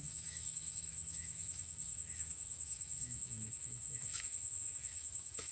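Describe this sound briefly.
Steady, high-pitched insect trill with a fine rapid pulse, over a faint low rumble.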